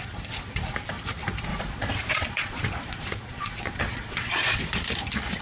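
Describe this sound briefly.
Scattered sharp taps and knocks at irregular intervals, a handful louder than the rest.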